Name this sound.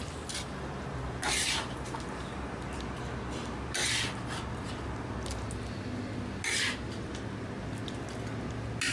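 wok spatula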